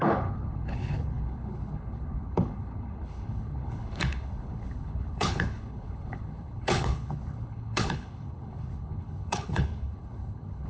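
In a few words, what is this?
spoon and bowl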